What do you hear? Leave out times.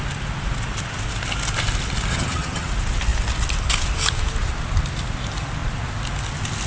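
Dry leaf litter crackling and rustling in scattered light clicks as young macaques scuffle and wrestle on it, over a low steady rumble.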